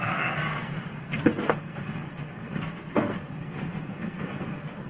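A few footsteps on a hard floor, single knocks about one and a half seconds in and again past three seconds, over a low steady hum. A short rustling scrape comes at the start.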